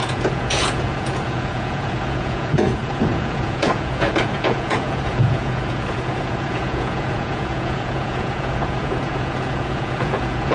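Scattered clicks and taps of a screwdriver working the tail-light mounting bolts, with one sharper knock about three seconds in and a cluster of clicks a second later, over a steady low hum.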